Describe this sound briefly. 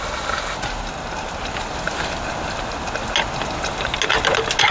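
Food sizzling in a pan, with a metal utensil clinking against it now and then, in scattered bursts.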